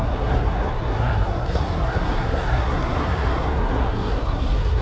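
Wind rushing over the microphone of a camera on a moving road bike: a steady low rumble with hiss above.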